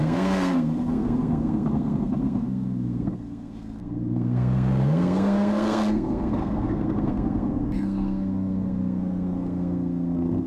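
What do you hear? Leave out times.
Porsche Cayman S flat-six on a straight-pipe exhaust (a Fabspeed Super Cup race exhaust with the resonators removed), accelerating hard with repeated rising revs.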